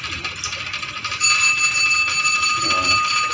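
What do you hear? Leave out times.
A metal spoon clinking against a glass plate a few times as it stirs through a saucy stir-fry, over a steady high-pitched background whine.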